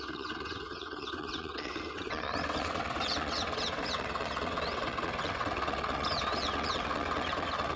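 Powertrac Euro 55 tractor's diesel engine running steadily under load, pulling a fully loaded trolley. It gets louder from about two and a half seconds in as it comes closer, with many short high chirps over it.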